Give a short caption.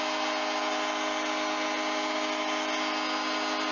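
Hockey arena crowd cheering and roaring for a series-clinching win, over the arena's horn sounding one long, steady blast.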